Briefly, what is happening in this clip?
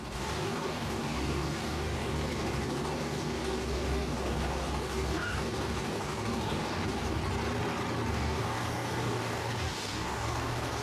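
A mid-engine prerunner race truck's dry-sump engine running, mostly at a steady idle, from the moment it cuts in until the truck creeps out of the shop.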